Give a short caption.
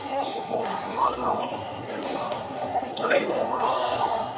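Badminton rally in a large echoing hall: sharp racket strikes on the shuttlecock and players' footsteps on the court, coming irregularly throughout. Underneath are voices talking.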